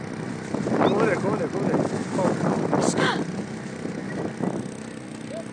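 People laughing and chattering loudly for about four seconds, peaking in a high burst about two and a half seconds in, over a steady low engine drone.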